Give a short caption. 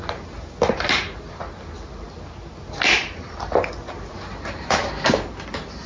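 A cat playing with a loose carpet mat on a tile floor: a string of short, sudden scrapes and slaps as its paws pull at the mat and lift it.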